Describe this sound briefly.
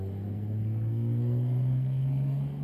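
Engine of a historic car approaching unseen, its note climbing steadily and growing louder as it accelerates.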